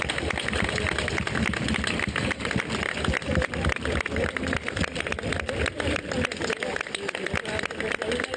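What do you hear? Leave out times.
A crowd applauding: a long, steady round of dense clapping.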